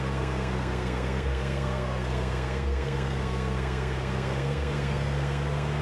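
Old jeep's engine running under load, a steady low note whose pitch shifts briefly a few times as the driver works the throttle. The jeep is trying to climb a wet, slippery dirt slope where the tyres struggle for grip.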